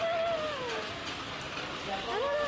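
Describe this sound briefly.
A woman's drawn-out wordless voice, rising and falling in pitch.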